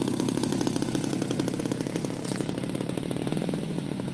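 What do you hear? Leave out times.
Engine of a radio-controlled scale P-51 Mustang model running at idle as the plane taxis on grass.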